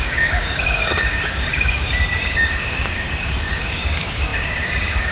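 Forest campsite ambience: many high chirping calls repeating and overlapping, with a steady low rumble underneath.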